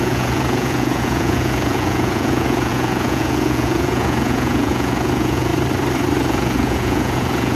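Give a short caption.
A large helicopter's turbines and rotor running on the helipad with a steady low hum.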